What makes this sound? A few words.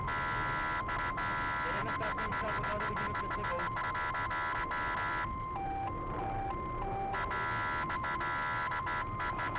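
siren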